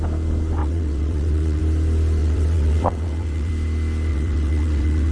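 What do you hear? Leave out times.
A boat's engine running steadily under way, a continuous low drone.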